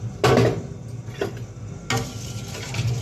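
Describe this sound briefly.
A steel spoon stirring cumin-spiced water in a metal pot, clinking and scraping against the pot.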